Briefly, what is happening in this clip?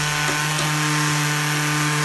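Cordless electric sander running steadily, its pad rubbing along the cut plywood edges to smooth them.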